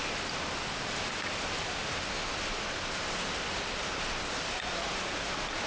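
Heavy rain pouring down steadily, a loud, even hiss.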